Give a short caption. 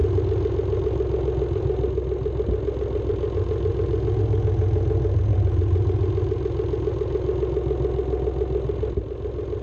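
Diesel engine of a 1980 Massey Ferguson 230 tractor idling steadily.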